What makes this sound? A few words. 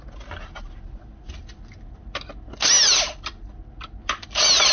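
power tool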